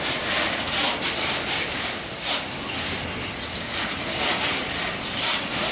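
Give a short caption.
Fuel tank wagons of a freight train rolling past close by, their wheels clacking over the rail joints.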